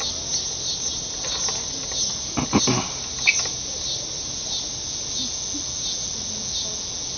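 Insects buzzing steadily in the surrounding trees, with a faint chirp repeating about twice a second. A few sharp knocks, the loudest sound, come about two and a half seconds in, with a short click just after.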